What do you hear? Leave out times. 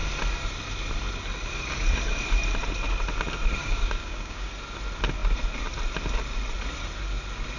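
A Honda XR250 Tornado's single-cylinder four-stroke engine running as the dirt bike rides over a rough, rocky track.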